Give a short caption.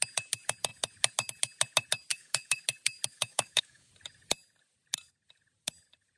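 Hammer blows on a steel drift, driving a tapered roller bearing cone down onto a differential carrier.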